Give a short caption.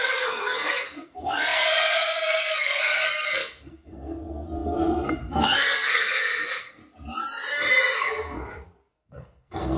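A sow squealing while workers hold her down for artificial insemination.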